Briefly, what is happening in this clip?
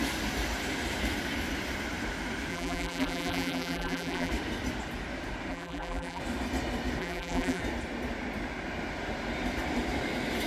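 PKP Intercity passenger coaches rolling past along a station platform: a steady rumble of wheels on rail with scattered clicks as the wheels pass over rail joints.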